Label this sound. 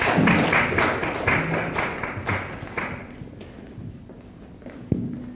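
applause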